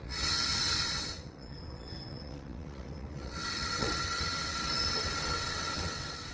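EN57 electric multiple unit moving off slowly along the platform, with a steady high-pitched squeal in two stretches: one for about a second near the start, and a longer one from about three seconds in, over a low rumble.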